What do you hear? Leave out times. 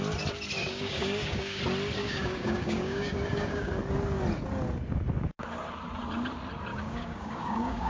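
A muscle car engine revs hard under acceleration.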